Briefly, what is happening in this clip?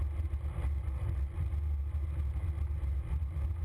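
Steady, loud low rumble of wind buffeting the microphone of a camera riding on a moving bicycle, with faint road and tyre noise under it.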